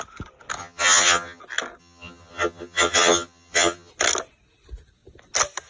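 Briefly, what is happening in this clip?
Remington 1100 12-gauge semi-auto shotgun's action being worked by hand: an irregular string of metallic clicks and clacks.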